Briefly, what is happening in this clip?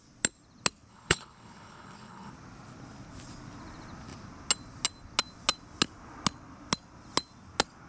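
Tent pegs being hammered into the ground.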